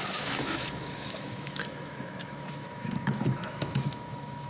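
Small clicks and taps of a precision screwdriver and fingers working small Phillips screws on a rugged phone's plastic mid-frame, after a brief rustle of handling at the start. A faint steady high tone runs underneath from about a second in.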